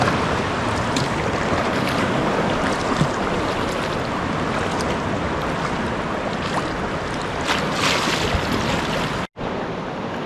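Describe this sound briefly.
Sea swell washing and breaking on rocks at the foot of cliffs and lapping around a sea kayak, with a few short splashes and wind on the microphone.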